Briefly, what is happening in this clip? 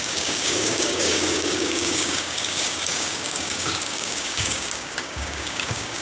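Woven plastic sack crinkling and rustling as it is held open and gathered shut while a king cobra slides into it.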